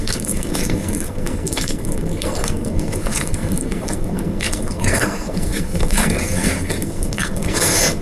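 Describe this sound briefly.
Close-miked chewing and wet mouth sounds of rice with mashed brinjal bhorta and dal eaten by hand, with soft squishing of fingers mixing the food on the plate. A few louder smacks stand out among the steady run of small clicks.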